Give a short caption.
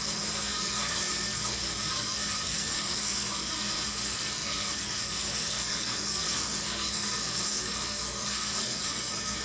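Kitchen faucet running steadily into a sink as raw chicken legs are rinsed under the stream.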